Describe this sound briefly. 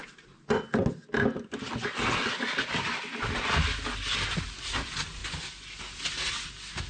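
Spray cleaner spritzed onto a glass-ceramic hob in several short, sharp bursts.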